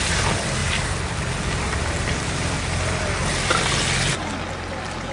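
Leafy greens and fish frying in hot oil in an iron kadai, a steady sizzle that drops suddenly about four seconds in.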